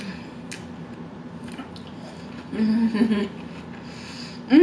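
A woman chewing a mouthful of soft pretzel bite with beer cheese, with a few small wet mouth clicks, humming "mmm" in enjoyment twice: once about three seconds in, and louder near the end with a pitch that rises then falls.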